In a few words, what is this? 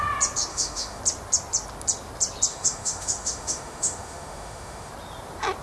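chirping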